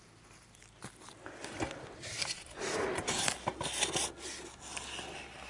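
Dry garden soil scraping and crunching as potatoes are dug out by hand and with a spade. A sharp click about one and a half seconds in, then a couple of seconds of louder scraping and crunching that eases off near the end.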